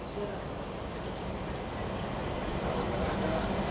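Steady mechanical rumble with a low hum, growing a little louder.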